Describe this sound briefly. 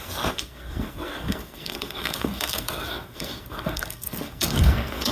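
Rustling and scattered clicks of things being handled and carried while walking.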